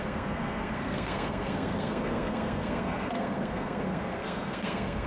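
Scattered sharp clacks of ball hockey sticks and ball on the plastic sport-court floor, about seven hits over a few seconds, over a steady background rumble.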